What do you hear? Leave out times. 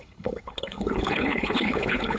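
A scuba diver breathing through a regulator underwater.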